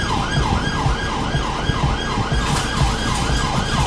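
Police car siren in a fast yelp, its pitch rising and falling several times a second without a break.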